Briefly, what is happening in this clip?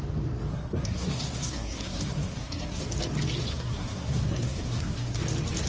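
A short knock.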